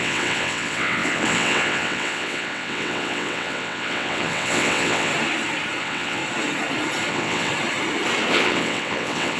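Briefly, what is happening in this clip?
Motorized drain-cleaning machine running steadily while its cable is fed down a floor drain to clear the waste pipe.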